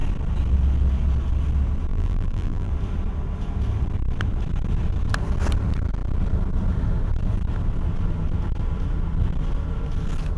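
Irizar i2e battery-electric bus standing still, its on-board equipment giving a steady, loud low hum with faint steady whining tones above it. Two short sharp sounds come about four and a half and five and a half seconds in.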